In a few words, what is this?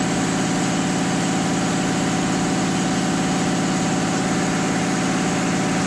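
diesel engine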